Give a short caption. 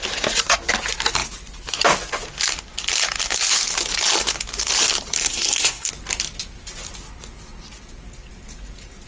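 A sealed trading-card box being torn open by hand and its wrapping crinkled.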